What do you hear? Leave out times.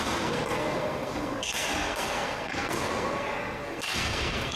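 Badminton rally.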